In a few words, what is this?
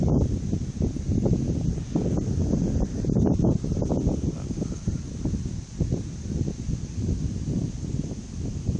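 microphone noise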